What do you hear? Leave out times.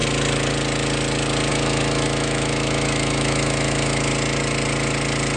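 A pump running steadily to drive a venturi sand pump for a water bore: a constant motor hum over a steady hiss of rushing water.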